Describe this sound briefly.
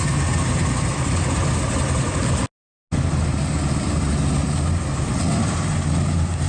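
Classic muscle car engines running at idle and low speed, a steady deep exhaust sound with some light revving.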